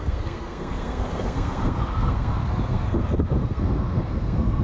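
Wind rushing over the camera microphone and tyre rumble from a Super73 RX electric bike riding along a street, growing louder over the first two seconds as it picks up speed, with a faint steady whine above the rumble.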